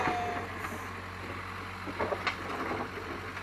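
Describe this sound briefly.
Case 580K backhoe's diesel engine idling steadily, under the scraping and knocking of a rake dragged through dirt and loose stones.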